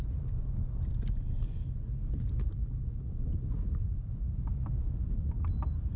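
Wind buffeting the camera microphone, a loud steady low rumble, with scattered small clicks over it.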